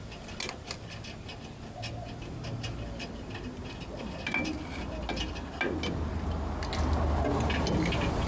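Scattered metallic clicks and clinks from a rear drum brake shoe and its return springs being worked off the backing plate by hand, a few sharp ones standing out among lighter ticks.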